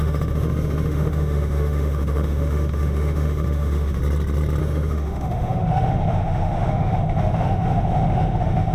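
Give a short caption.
Modified C6 Corvette V8 idling through a Billy Boat PRT axle-back exhaust, fed by headers and an x-pipe with no catalytic converters, with a BTR cam.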